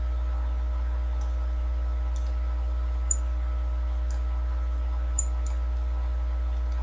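Computer mouse buttons clicking while working in CAD software: about eight short, scattered clicks at irregular intervals, over a steady low hum.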